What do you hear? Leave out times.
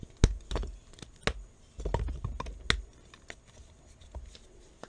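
Blocks of reformed plain gym chalk being snapped and crushed by hand.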